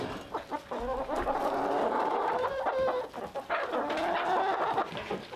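A flock of laying hens clucking all together, many calls overlapping without a break: noisy chickens.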